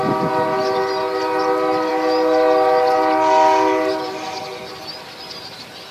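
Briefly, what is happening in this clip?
A horn sounding several steady tones together.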